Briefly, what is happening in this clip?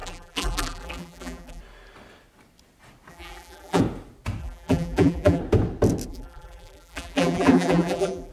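Carpet knee kicker being bumped with the knee again and again, a series of dull thumps in quick clusters, as the carpet is stretched toward the wall to pull out ripples.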